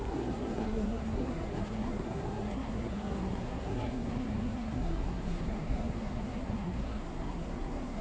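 Steady hum of a parked electric commuter train, with a faint low tone that comes and goes. There is a short thump near the end.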